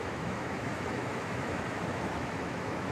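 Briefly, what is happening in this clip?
Steady rushing of a fast-flowing river over rocks, an even wash of water noise.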